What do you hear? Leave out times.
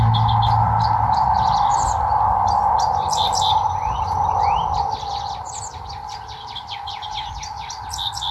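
Wild birds chirping in short repeated phrases over a steady background hum.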